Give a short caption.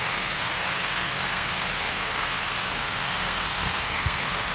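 Insects calling in long grass.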